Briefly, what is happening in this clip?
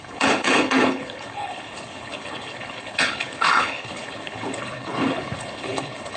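Metal ladle stirring a thick curry in a large metal pot and knocking against the pot's side.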